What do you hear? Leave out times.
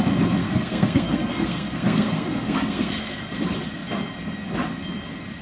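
Siemens Vectron electric locomotive running light past at close range.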